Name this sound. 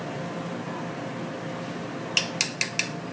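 saucepan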